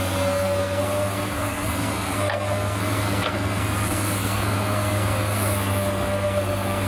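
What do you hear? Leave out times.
Komatsu PC210LC-8 crawler excavator working: a steady diesel engine drone, with a hydraulic whine that dips and rises in pitch as the boom and bucket move. A few sharp knocks come as bucket loads of soil and stones drop into the steel body of a Kamaz dump truck.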